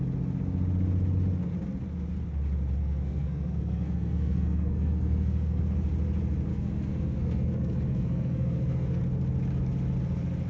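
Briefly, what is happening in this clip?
Scania 540S truck's 13-litre inline-six diesel engine pulling uphill in Power Mode, heard from inside the cab: a steady deep drone whose pitch and strength shift in steps several times.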